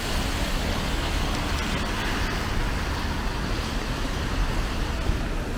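Street traffic on wet roads: a steady hiss of tyres on wet tarmac that swells near the middle as a vehicle passes, over a low rumble.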